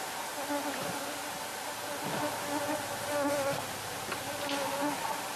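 Flying insects buzzing close by: a wavering hum that rises and fades as they come and go. A few faint sharp snaps are heard around the middle.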